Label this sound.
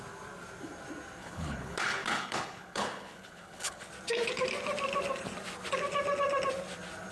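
hand slap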